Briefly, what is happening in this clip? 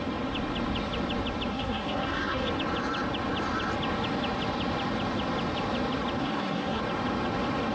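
A wild animal calling.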